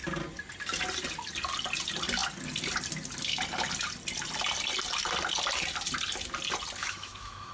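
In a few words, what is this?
sink tap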